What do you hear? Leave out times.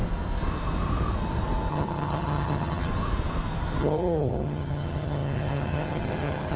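Kawasaki ZX-10R's inline-four engine running at city cruising speed under a steady rush of riding wind.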